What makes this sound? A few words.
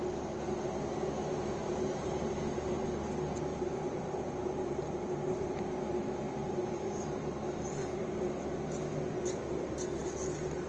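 crane engine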